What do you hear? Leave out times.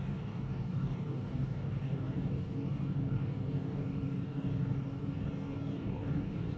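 Fendt tractor engine running steadily under load, heard from inside the cab, with a low rumble and a few sharp clicks.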